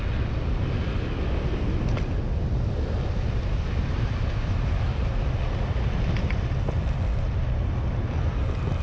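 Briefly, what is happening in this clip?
Wind buffeting the microphone of a camera on a moving road bicycle: a steady low rush with no break.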